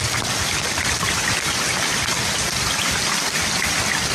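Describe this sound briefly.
Pattering and dripping water over a steady hiss, with many small sharp ticks scattered throughout.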